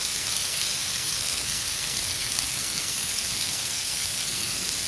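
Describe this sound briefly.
A thin stream of water pouring off a concrete wall and splashing onto the ground, a steady splashing hiss.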